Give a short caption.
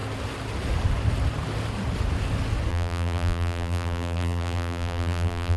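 A boat's engine running steadily as it moves across open water, a constant low hum, with wind buffeting the microphone.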